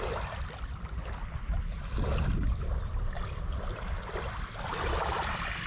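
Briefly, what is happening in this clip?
Small waves washing up on a sand-and-pebble shoreline.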